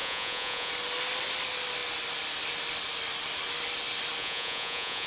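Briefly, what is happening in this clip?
Angle grinder fitted with a wire wheel running steadily, its motor hum under the loud hiss of the wire scrubbing rust off steel.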